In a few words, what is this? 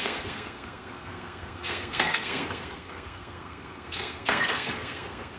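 forging hammer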